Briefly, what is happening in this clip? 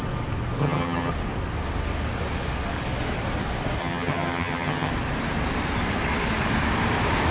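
City street ambience: road traffic running by with a steady low rumble.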